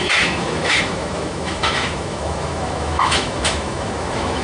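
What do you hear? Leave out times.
Scattered light clicks and knocks, about eight of them at uneven intervals.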